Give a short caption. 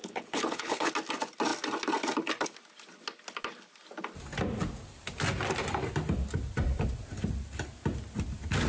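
Hand scraper chipping and scraping dry-ice-frozen sound deadening off a car's sheet-metal floor pan, a fast, continuous run of scratches, taps and small cracks. The tar-like deadening is frozen brittle so it cracks off the steel.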